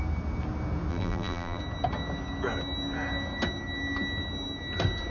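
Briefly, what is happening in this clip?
Scattered knocks and thuds of someone climbing into a semi-truck's cab, over a low steady rumble and a faint steady high tone.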